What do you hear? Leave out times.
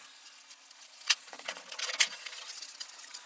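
Irregular clicks, taps and knocks of rigid XPS foam board being handled and fitted between wooden roof rafters, with a few short squeaks.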